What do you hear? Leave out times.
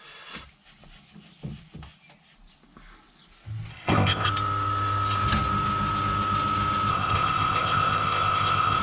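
A few loud mechanical clunks and knocks.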